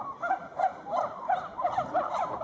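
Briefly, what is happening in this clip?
Chimpanzees calling together: many overlapping rising-and-falling hoots and cries in quick succession.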